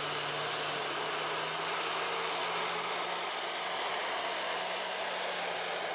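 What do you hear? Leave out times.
Pro Farm pulling tractor's turbocharged diesel engine at full throttle, loud and steady with a heavy turbo rush as it drags the weighted sled, pouring black smoke under the load.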